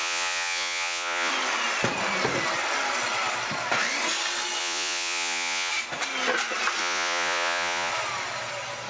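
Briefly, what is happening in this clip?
Circular saw cutting through wood: a loud, continuous rush of cutting with a blade tone that wavers in pitch.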